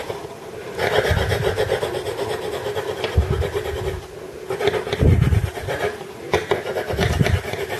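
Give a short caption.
Coloured pencil shading back and forth on paper: a continuous scratchy rubbing.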